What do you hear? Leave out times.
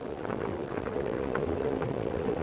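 Gunshots on an old film soundtrack.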